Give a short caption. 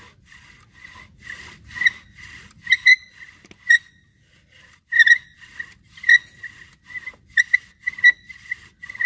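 Bow drill worked for a friction fire.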